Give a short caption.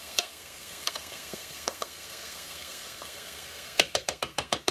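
Chopped vegetables and shredded jackfruit sizzling in the stainless steel pot of an electric pressure cooker, with a wooden spoon stirring and knocking against the pot in several quick clicks.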